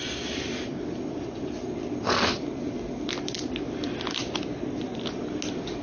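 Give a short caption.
Plastic and foil snack packets crinkling and crackling in the hands as they are handled and torn open.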